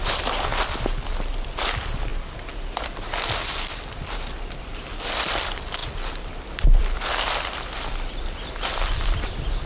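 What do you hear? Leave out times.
Footsteps through dry leaf litter, with brush rustling as it is pushed past, in an uneven walking rhythm.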